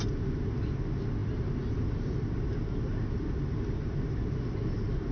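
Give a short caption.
Steady low rumble of airflow and engine noise inside the cabin of an Airbus A330 descending on approach.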